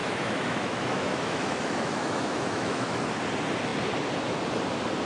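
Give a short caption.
Steady rush of a waterfall in a rock canyon: an even noise that holds the same level throughout, with no breaks or separate events.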